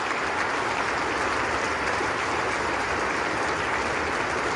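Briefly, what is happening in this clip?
Members of Congress in a large audience applauding steadily.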